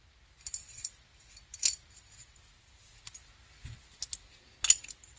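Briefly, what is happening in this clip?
Small metal carburetor parts clicking and clinking as they are handled during reassembly: a scattering of short sharp ticks.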